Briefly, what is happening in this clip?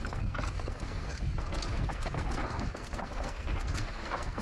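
Downhill mountain bike descending a dry dirt trail at speed: tyres rolling and crunching over loose dirt and stones, and the bike clattering over bumps with many sharp knocks. A low rumble of wind on the action camera's microphone runs underneath.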